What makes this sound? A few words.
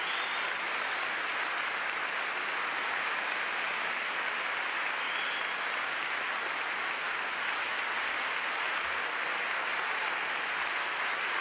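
applause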